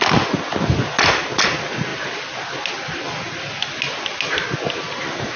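Hard metal and plastic gaming-chair parts knocking and clicking as they are pushed together by hand: three loud sharp knocks in the first two seconds, then lighter scattered ticks.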